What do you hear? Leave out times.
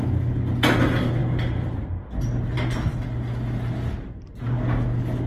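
Stanley garage door opener's worm-gear drive motor running with a steady hum as it moves the door down.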